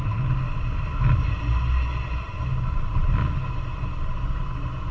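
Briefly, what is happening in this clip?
Off-road vehicle engine idling steadily, heard from the hood.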